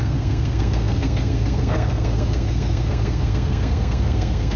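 Steady low rumble of an idling engine.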